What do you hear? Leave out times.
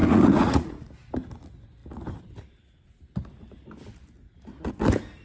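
Cardboard box being opened by hand.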